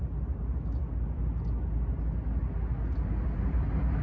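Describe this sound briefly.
BNSF diesel locomotive hauling a train of passenger cars.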